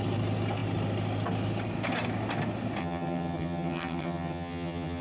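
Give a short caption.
JCB 3DX backhoe loader's diesel engine running steadily while the backhoe works. It has a low steady hum that breaks off briefly a few times, and occasional clanks and knocks as the bucket works into a debris pile.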